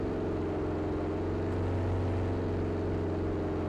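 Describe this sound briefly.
Vittorazi Easy 100 paramotor engine, a single-cylinder two-stroke, running loud and steady in flight.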